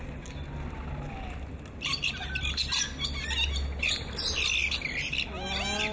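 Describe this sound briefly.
A crowd of lorikeets and lories squawking with harsh, shrill calls.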